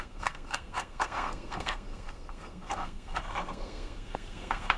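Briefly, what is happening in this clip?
Table knife spreading butter on slices of rye bread.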